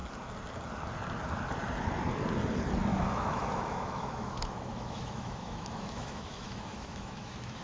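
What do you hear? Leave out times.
A vehicle driving past.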